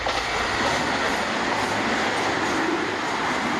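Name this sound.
train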